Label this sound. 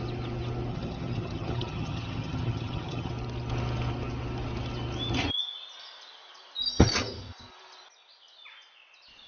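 cement mixer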